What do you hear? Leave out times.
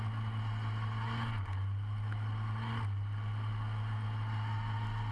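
Briggs & Stratton racing engine of a short-course off-road kart, heard from inside the cockpit, running at a steady speed.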